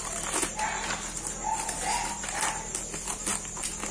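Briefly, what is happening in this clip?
Scissors snipping folded paper, with the paper rustling as it is handled: a scatter of short, irregular clicks and crinkles.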